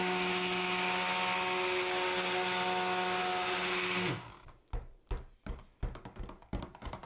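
Stick blender running steadily in a plastic jug of cold-process soap batter (oils and lye solution), mixing it toward trace. It cuts off about four seconds in. A run of irregular low knocks follows, and the blender starts up again near the end.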